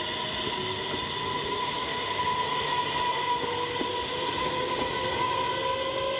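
X54 electric multiple unit passing at close range, its traction motors giving a steady whine whose pitch rises slowly as it gathers speed, over wheel and rail noise.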